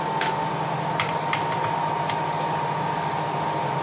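A few sharp plastic clicks from a pistol-grip RC car transmitter being handled, all in the first half, over a steady background hum with a thin steady tone.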